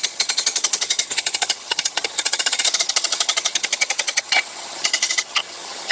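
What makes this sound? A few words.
hammer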